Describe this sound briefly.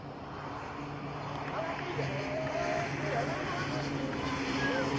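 Beechcraft King Air C90's twin PT6A turboprops and propellers on landing: a steady low propeller drone with a rushing whine. It grows louder as the aircraft comes down onto the runway and rolls past.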